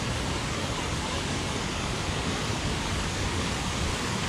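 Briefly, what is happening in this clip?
Waterfall and rocky rapids rushing in a steady, even wash of noise, the flow very strong and high with rainy-season water.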